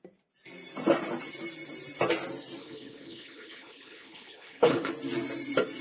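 A metal tray of dry rice being handled: several sharp clinks and knocks of the metal over a steady rustling hiss. The loudest knocks come about a second in and again about four and a half seconds in.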